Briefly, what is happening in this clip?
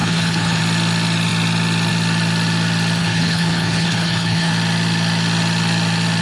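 Powertrac Euro 439 tractor's diesel engine running steadily while it drives the hydraulic tipper.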